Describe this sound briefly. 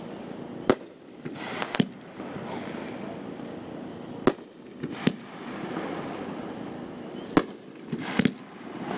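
A Pyro Demon 'Home of the Brave' 3-inch consumer (1.4G) super finale cake firing shot after shot.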